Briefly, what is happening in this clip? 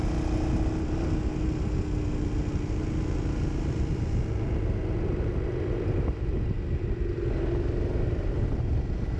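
KTM 1290 Super Duke R's V-twin engine heard on board as the bike rides through a roundabout, its revs rising and falling with the throttle.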